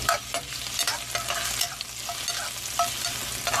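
Minced garlic sizzling in hot oil in a wok, stirred with a metal spatula that scrapes and clicks against the pan at irregular moments. The garlic is being fried until light brown.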